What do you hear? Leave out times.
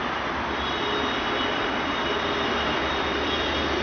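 Diesel-electric locomotive approaching at the head of a passenger train.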